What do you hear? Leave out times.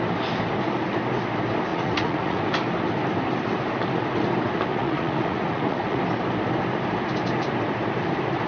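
Steady rushing background noise with no clear source.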